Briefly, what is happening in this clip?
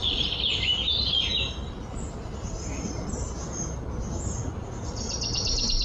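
Birds singing.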